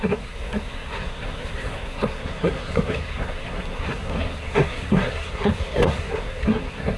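Water gurgling and lapping against the hull of a wooden boat under way, in many small irregular splashes that grow louder about five to six seconds in, over a low steady rumble.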